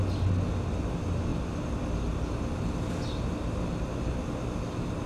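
Steady low outdoor rumble, with a few faint, short high chirps.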